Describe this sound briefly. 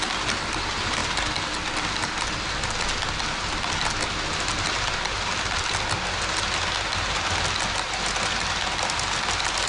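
HO scale model train running on KATO Unitrack.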